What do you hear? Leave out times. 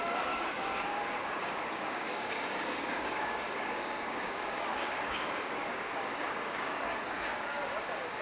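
Busy city street ambience: indistinct chatter of passers-by over steady street and traffic noise.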